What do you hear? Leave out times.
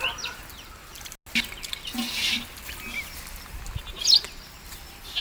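Animal calls in the background.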